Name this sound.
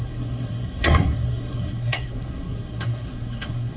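wrench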